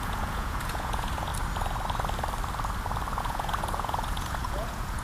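Fishing reel being cranked, a fast fine whirring tick, over a steady low rumble of wind on the microphone.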